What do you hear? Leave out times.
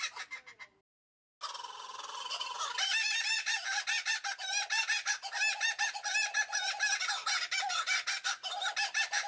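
Laughing kookaburra calling: a long, rapid cackling laugh of many quick repeated notes.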